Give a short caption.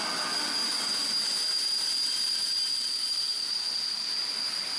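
ČD class 460 electric multiple unit running past along the platform, its wheels squealing with one steady high-pitched tone over the rolling noise of wheels on rail.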